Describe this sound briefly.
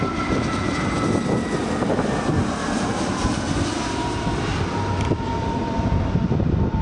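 Airbus A319-112's CFM56 turbofan engines on final approach, passing close by: a steady jet roar with a high whine.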